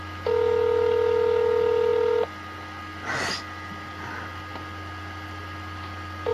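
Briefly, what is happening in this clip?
Telephone ringback tone heard by the caller on an outgoing call.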